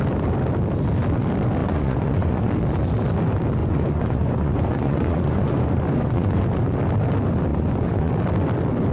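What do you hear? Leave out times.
Steady running noise inside a High Speed Train passenger coach at speed.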